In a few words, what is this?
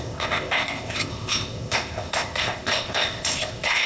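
spoon stirring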